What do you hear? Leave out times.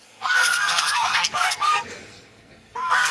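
A small flock of domestic Chinese geese honking loudly, many calls overlapping at once.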